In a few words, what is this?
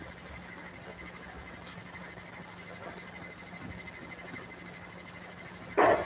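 handling noise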